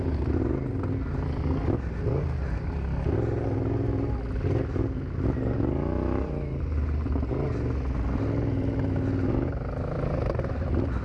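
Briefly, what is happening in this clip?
Yamaha Ténéré 700's parallel-twin engine running on a dirt track, its pitch rising and falling with the throttle over a steady rumble of wind and terrain noise.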